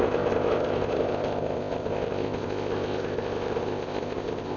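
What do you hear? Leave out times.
Go-kart engine running hard, heard from onboard.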